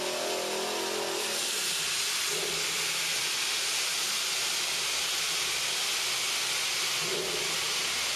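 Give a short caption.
Jeep Grand Cherokee SRT8's Hemi V8 pulling hard on a chassis dynamometer.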